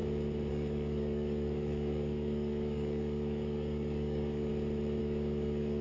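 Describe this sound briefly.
Cessna 172R's four-cylinder Lycoming engine and propeller droning steadily in flight, heard from inside the cabin.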